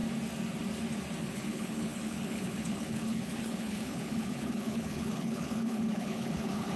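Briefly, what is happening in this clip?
Boiled young jackfruit pieces sizzling as they fry in hot oil in a pan: a steady hiss.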